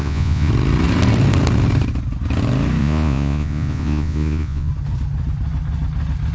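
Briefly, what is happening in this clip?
1999 Kawasaki Vulcan 1500 Drifter's V-twin exhaust, running through only a gutted primary muffler with the secondary muffler removed, on a cold engine.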